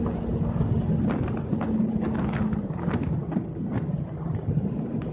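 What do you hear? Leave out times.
McLaren 720S twin-turbo V8 heard from inside the cabin, running at low, steady revs over a rumble of road noise.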